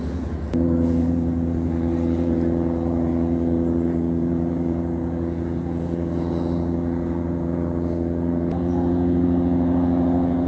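Engine running steadily with a low, even hum of fixed pitch; the hum shifts suddenly to a slightly higher, louder note about a second in.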